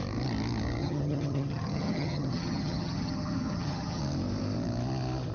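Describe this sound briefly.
Yamaha Raptor 700 ATV's single-cylinder four-stroke engine revving up and down under load while riding up a muddy hill.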